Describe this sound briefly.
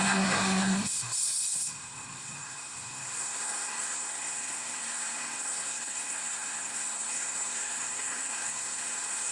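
Tormach PCNC 1100 CNC milling machine cutting titanium under flood coolant: a steady spindle whine over the splash of the coolant.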